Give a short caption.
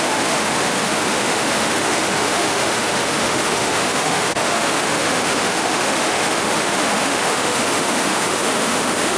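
The Rhine Falls at close range: a large waterfall's white water pouring over rocks, a loud, steady rushing noise with no let-up.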